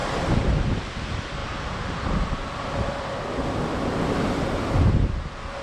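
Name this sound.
wind and waves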